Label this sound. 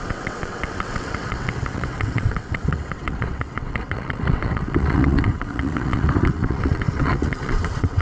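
wind and surf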